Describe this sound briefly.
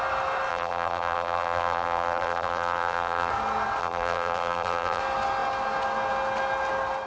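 Arena horn sounding one long steady chord to end the game, over crowd noise and clatter.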